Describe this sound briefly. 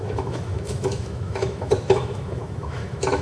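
Ratchet and Torx socket clicking and clinking on steel, with a few sharper metallic knocks, as Torx head bolts are backed out of the WM80 engine's aluminium crankcase.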